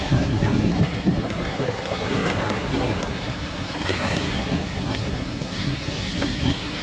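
Wind buffeting the microphone and water washing against a kayak hull, a steady rushing noise with a few faint ticks scattered through it.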